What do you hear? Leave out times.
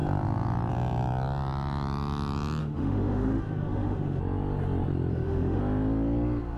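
Honda CRF110 pit bike engine revving hard on a wheelie, its pitch rising and falling over and over as the throttle is worked to hold the front wheel up.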